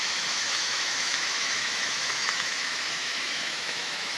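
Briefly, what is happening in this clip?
Potato wedges sizzling in hot oil in a frying pan: a steady, even hiss that fades slightly.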